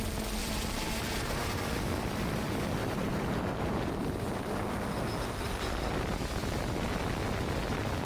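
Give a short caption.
Quadcopter drone's propellers whirring in flight, heard through its own onboard camera along with heavy rushing wind on the microphone.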